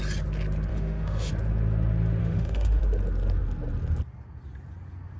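Liquid boiling hard in a large steel karahi, bubbling and hissing, while a spatula scrapes and stirs against the pan, over a steady low rumble. It cuts off abruptly about four seconds in, leaving a much quieter background.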